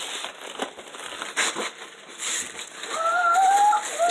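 Wrapping paper crinkling and tearing as presents are unwrapped by hand, in short rustling crackles. About two and a half seconds in, a young child's voice comes in over it, and it is louder than the paper.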